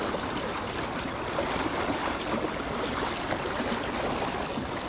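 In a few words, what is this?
river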